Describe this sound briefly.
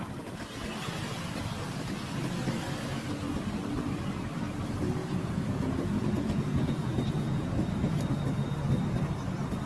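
City street traffic: a steady low rumble of car engines and tyres on the road.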